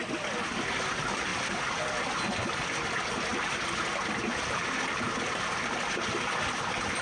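Running water trickling and splashing in a steady stream, the flow that turns a water-powered Buddhist prayer wheel.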